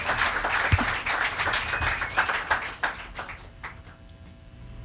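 A small audience applauding. The claps thin out and die away about three to four seconds in.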